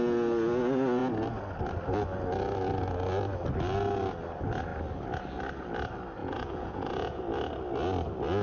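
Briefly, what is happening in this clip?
Small two-stroke KTM 50 dirt bike engine revving up and down over and over as the throttle is opened and closed.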